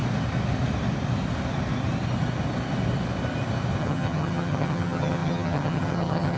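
Steady low rumble of a CSX coal train's hopper cars rolling away on the rails.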